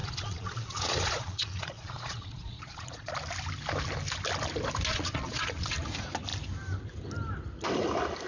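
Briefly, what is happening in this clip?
Shallow river water sloshing and trickling as someone wades and gropes in it with bare hands, with several sharper splashes spread through.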